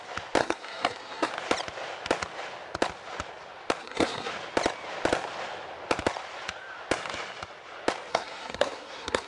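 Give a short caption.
Class C (1.4G) consumer fireworks going off in rapid succession: many sharp reports of shots launching and bursting over a constant crackle.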